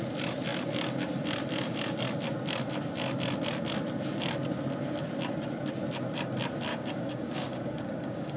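Trigger-pump plant mister squeezed again and again, each pull a short click and hiss of spray, quickly in the first half and more slowly later, as rum-and-water is spritzed onto smoking ribs. A steady low hum runs underneath.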